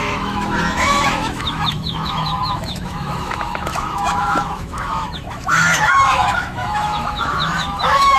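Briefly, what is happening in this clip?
Backyard chickens clucking and calling on and off.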